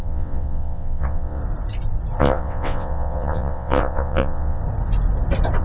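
Footsteps crunching over scattered debris: a string of short sharp cracks and snaps starting about two seconds in, over a steady low rumble.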